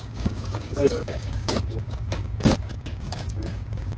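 A few short, sharp metal clicks and scrapes as a hand tool works the metal tabs on the edge of a plywood shipping crate to pry it open, over a low steady hum.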